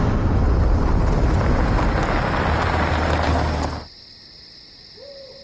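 An SUV driving along a dirt road: engine and tyres on the loose surface, a steady noise heavy in the low end. It cuts off abruptly about three and a half seconds in, leaving quiet.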